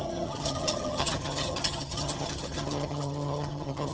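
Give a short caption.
Rally car engine heard from inside the cabin, pulling hard on a gravel stage, its revs climbing and dropping with the gear changes. Gravel crackles and rattles under the tyres and against the car.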